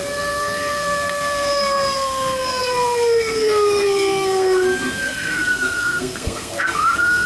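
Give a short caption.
A dog howling.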